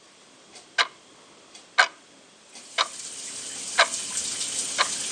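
A clock ticking once a second, six ticks. About three seconds in, a steady hiss of running water comes in beneath the ticks.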